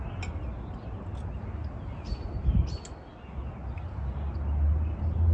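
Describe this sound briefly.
Outdoor background ambience.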